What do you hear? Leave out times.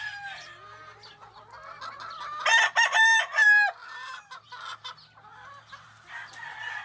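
Gamefowl roosters clucking and calling.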